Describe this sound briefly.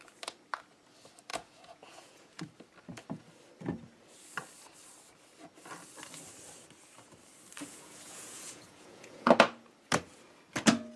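Protecto Wrap self-adhesive flashing tape being handled and unrolled: its paper backing crinkling and tearing, with scattered taps and knocks against the wooden window framing.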